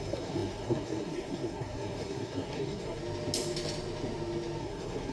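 Stand mixer running steadily, its beater creaming butter, margarine and sugar powder in a stainless steel bowl. One sharp click a little over halfway through.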